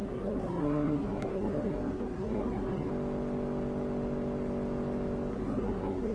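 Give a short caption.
Aprilia V4 motorcycle engine heard from the rider's seat, holding a steady drone at cruising speed over rushing wind.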